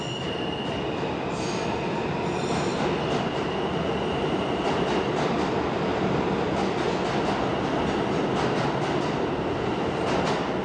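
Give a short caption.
R160 subway train pulling out of the station and accelerating.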